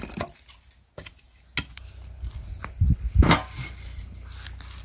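Dry wood being chopped and handled: the tail of a hatchet blow on a wooden chopping stump at the very start, then a few sharp wooden knocks, and a cluster of duller knocks with crackling around three seconds in as sticks, pine cones and dry pine needles are set around a metal tin.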